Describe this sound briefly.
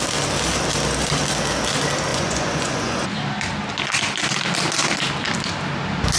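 Meat rolls sizzling and crackling on a Uniflame mini roaster's wire mesh over a Kovea Supalite titanium gas stove, with the burner hissing underneath.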